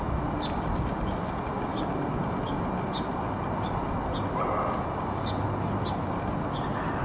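Short, sharp high chips from small birds, a dozen or so at irregular intervals, over a steady low rumble of outdoor background noise.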